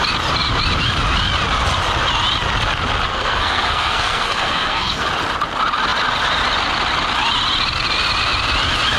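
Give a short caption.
Electric drivetrain of a Vaterra Twin Hammers RC rock racer whining, the pitch wavering up and down as the throttle changes, heard from a camera on the car over a rough low rumble as the chassis bounces over dirt.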